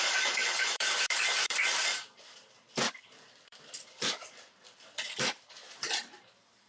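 Ice rattling fast in a metal cocktail shaker as it is shaken hard, stopping abruptly about two seconds in. Then a few separate sharp metallic clinks and knocks as the shaker is handled.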